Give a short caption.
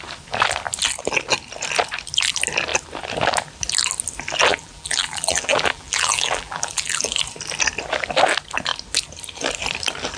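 Close-miked chewing of spicy flat rice noodles in chili broth, with many small wet mouth clicks and smacks.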